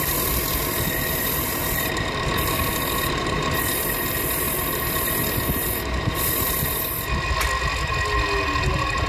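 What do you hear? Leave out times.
Wood lathe motor running steadily with a constant hum and whine while sandpaper is held against the spinning wooden bowl, adding a high hiss that drops out briefly a few times.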